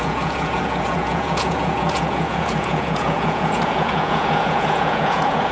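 Engine of a slow-moving rail vehicle running steadily with a rapid, even beat, with a few light clicks over it.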